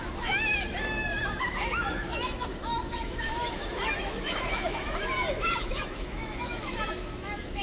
Willem Buytewechstraat, Rotterdam, Netherlands - Kids skateboarding
A group of kids practices skateboarding on the small football pitch. A helicopter and a plane join the soundscape too. The architecture of this location creates a reverberant acoustic that seems to amplify the sounds. The recording was made using Uši Pro pair and zoom H8.
Zuid-Holland, Nederland, 3 June 2022, 13:00